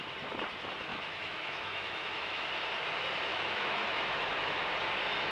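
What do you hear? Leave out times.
Loud rumble of wind and road noise while cycling through a road tunnel, building steadily.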